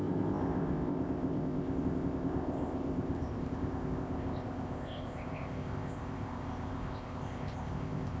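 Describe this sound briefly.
Engine drone, steady and pitched, sinking slowly in pitch.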